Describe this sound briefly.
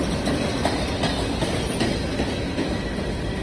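Freight train's covered hopper cars rolling past close by: a steady, loud rumble of steel wheels on the rails, with faint high ringing tones over it.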